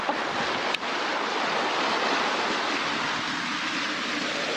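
Shallow river rushing over rocks in a riffle, a steady full rush of white water close to the microphone, with a brief click about a second in.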